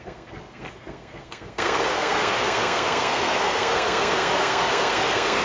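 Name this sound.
boat engine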